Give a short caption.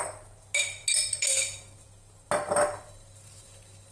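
Cutlery clinking and scraping against a dish in several short clusters of clicks with quiet gaps between, as mayonnaise is spooned onto stuffed egg halves.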